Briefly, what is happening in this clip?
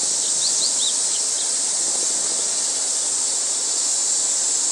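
Steady high-pitched insect chorus.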